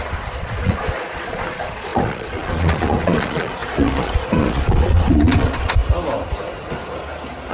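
Water draining out of a lock chamber through partly opened wooden lock gates: a steady rush of water, with irregular low thumps and knocks in the middle.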